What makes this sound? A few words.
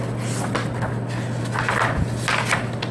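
handling noise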